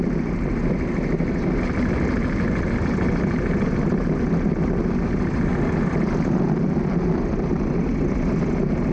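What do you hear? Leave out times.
Steady wind rush on the microphone with road and engine noise from a motorbike riding along a city road.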